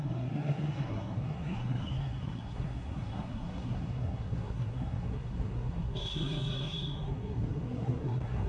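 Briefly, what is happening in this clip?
Street traffic of motorcycles and motorcycle tricycles, their engines running steadily.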